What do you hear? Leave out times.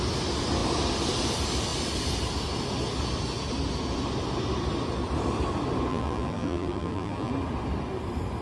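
N700S Shinkansen train passing alongside the platform: a steady rumble of wheels on rail, with faint whining tones over it and the sound swelling and easing as the cars go by.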